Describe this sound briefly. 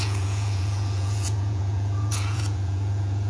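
HydraFacial machine's vacuum pump running with a steady low hum.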